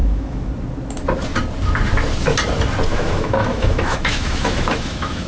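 A quiet, irregular run of light clicks and taps lasting about four seconds, starting a little over half a second in. A low hum stops shortly after the start.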